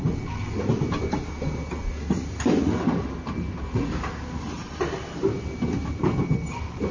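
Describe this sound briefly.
Automatic N95 cup mask production line running.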